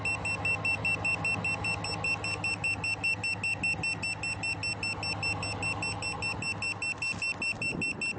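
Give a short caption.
Smart Sensor AS8700A carbon monoxide meter's alarm beeping in a fast, even, high-pitched series, set off by the high CO reading from the exhaust. A vehicle engine idles steadily underneath.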